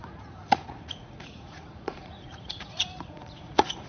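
Tennis balls struck by a racket and bouncing on a hard court during groundstroke practice: a handful of sharp pops, the loudest about a second in and near the end.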